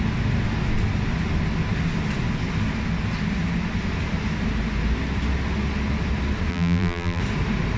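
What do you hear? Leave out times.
MAN A95 bus with a ZF EcoLife automatic gearbox, heard from inside the passenger cabin while driving.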